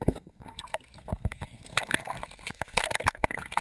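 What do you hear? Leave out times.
Water sloshing and splashing around a GoPro in a dive housing as it breaks from underwater to the surface, with irregular knocks and bumps on the housing.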